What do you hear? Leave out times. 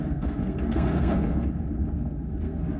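Potatoes tumbling out of a tipped wooden pallet box into a metal hopper, a dense rumbling rattle over the running engine of a Merlo telehandler.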